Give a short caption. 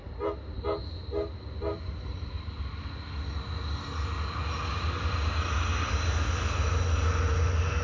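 Amtrak passenger train with a diesel locomotive rolling around a curve.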